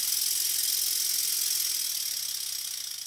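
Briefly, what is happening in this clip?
Stuart Sun model steam engine running fast on compressed air at slightly raised pressure: a steady hum from its single-acting cylinders with a hiss of exhausting air.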